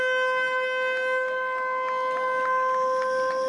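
Handheld canned air horn giving one long, steady blast, sounding the start of a race.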